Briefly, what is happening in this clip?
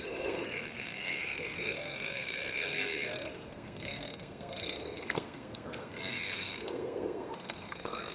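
Fishing reel ticking in repeated bursts as a hooked fish is played and wound in.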